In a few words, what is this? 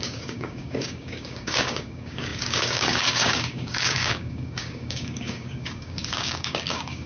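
plastic packaging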